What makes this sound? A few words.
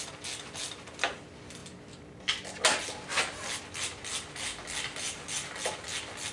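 ratchet wrench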